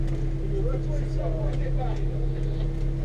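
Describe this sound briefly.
Rally car engine idling steadily, heard from inside the cockpit, with faint voices over it.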